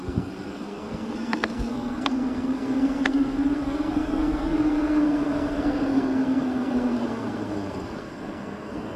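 Mountain bike rolling fast on asphalt: the knobby tyres give a steady hum that rises in pitch toward the middle and sinks near the end, over a rushing noise. A few sharp clicks come about one to three seconds in.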